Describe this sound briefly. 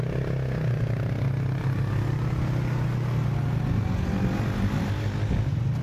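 Yamaha R6 sport bike's inline-four engine with an Akrapovic exhaust, running steadily at low, even revs while cruising.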